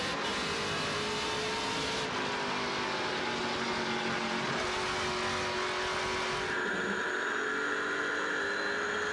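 Onboard sound of NASCAR Pinty's Series V8 stock cars running at speed in close company, the engine note holding fairly steady and drifting slightly lower. The sound changes character abruptly about six seconds in.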